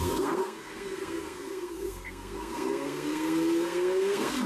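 Car engine revving up and down, its pitch sweeping several times, with one long climb about three seconds in that falls away near the end.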